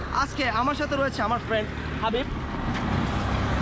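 A man talking for the first two seconds, then a road vehicle passing close by: a steady rush of engine and tyre noise with a low rumble, filling the last second and a half.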